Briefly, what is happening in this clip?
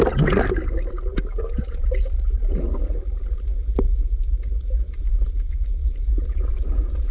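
Water heard by a submerged camera.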